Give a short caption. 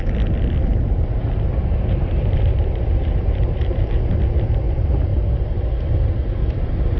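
Wind buffeting the microphone of a handlebar-mounted camera on a road bike riding at speed.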